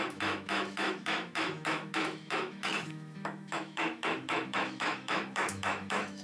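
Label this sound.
mallet and chisel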